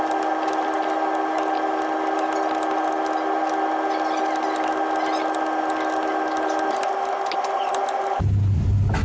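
Rapid, irregular clicking of an 18 mm ratchet spanner undoing the ball joint nut on a lower suspension arm, over a steady hum of several tones. Near the end the sound changes abruptly and a low rumble comes in.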